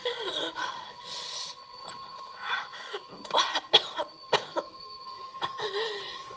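Young woman coughing and gasping in short, irregular fits, with a few sharp coughs bunched together about two thirds of the way through; she is sick with heroin withdrawal.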